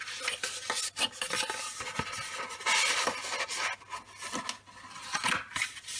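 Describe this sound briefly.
Stiff cardstock being folded along its score lines by hand: paper rustling and rubbing with many small sharp clicks as the creases are pressed.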